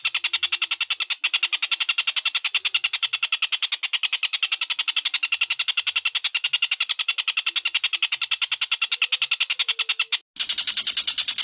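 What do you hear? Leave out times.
Javan kingfisher (tengkek buto) giving its long, rapid, rattling call (ngekek) without a break.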